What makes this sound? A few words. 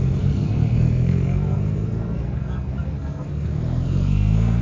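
road vehicle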